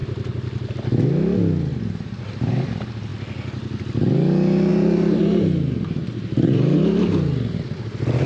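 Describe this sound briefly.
Yamaha Ténéré 700's parallel-twin engine at a steady idle.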